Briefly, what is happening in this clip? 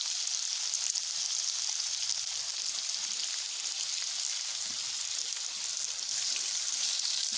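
Chopped vegetables frying in hot oil in an iron kadai, a steady loud sizzle.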